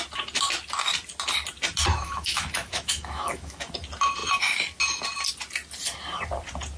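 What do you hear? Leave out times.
Close-up mukbang eating sounds: chewing and crunching napa cabbage kimchi, with short clicks of chopsticks and spoon on the stoneware bowl, and a few longer swells as broth is sipped from the lifted bowl.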